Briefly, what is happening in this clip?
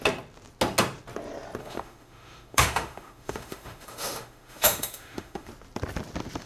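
Handling noise as a rover model built on an RC truck chassis with an aluminium box body is carried and put down on a workbench: scattered knocks and thuds with rustling between them.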